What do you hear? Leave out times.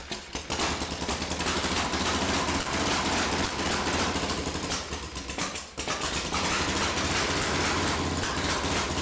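Engine of a 1965 Harley-Davidson pan/shovel V-twin chopper, kick-started on its first start after sitting about twenty years.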